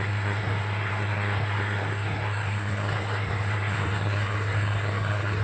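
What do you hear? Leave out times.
Bandit Beast horizontal grinder running steadily while it is fed wood by an excavator, a loud unbroken drone of heavy machinery with a strong low hum.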